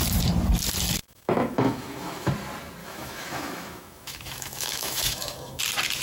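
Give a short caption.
Hands rolling a buttered sheet of dough into a rope on a tabletop: a rough rubbing and squishing rustle with a few soft knocks.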